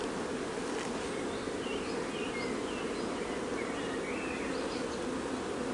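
Honeybees buzzing: a steady, even hum of bees.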